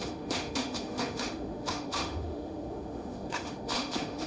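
Rim of an upturned cocktail glass being pressed and turned in a dish of salt: faint gritty scrapes and about ten light, irregular clicks of glass against the dish.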